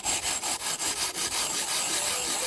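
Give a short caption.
Hand saw with a carbide abrasive-grit blade cutting a notch into a soft fired clay brick, with rapid, even back-and-forth strokes of gritty rasping.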